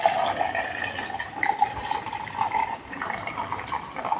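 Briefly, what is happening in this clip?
Cooled salt-and-vinegar brine poured in a thin stream from a steel pan into a glass jar of gooseberries and green chillies, trickling and splashing into the jar as it fills.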